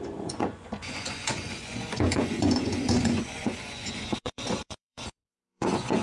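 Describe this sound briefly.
K'nex ball machine running: plastic balls clacking and knocking along plastic tracks and gears, over the steady whir of its motorised lifts.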